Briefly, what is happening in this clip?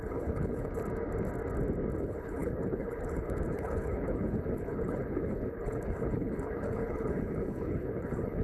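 Steady wind and road noise on a bike-mounted action camera's microphone while riding in a group.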